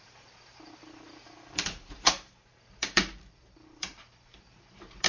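A series of about six sharp clicks and knocks from a wooden reptile enclosure's door and latches being handled as the enclosure is opened.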